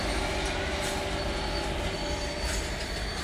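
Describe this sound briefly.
Coal-loaded open freight wagons of a train rolling past, a steady rumble and rattle of wheels on rails.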